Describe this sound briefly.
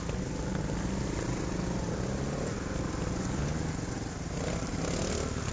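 Trials motorcycle engines running under load on a steep off-road climb, the revs rising and falling continuously as the riders work the throttle.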